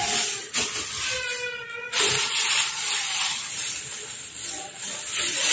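Rustling and handling noise as purchased items are rummaged through by hand, coming in uneven surges.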